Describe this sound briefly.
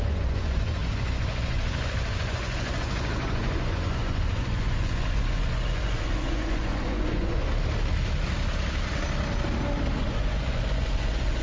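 A procession of vintage farm tractors driving past one after another, their engines running steadily at road pace.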